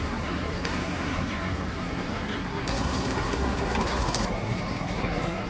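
Water pouring from a watering can into the soil of potted plants, a faint steady trickle.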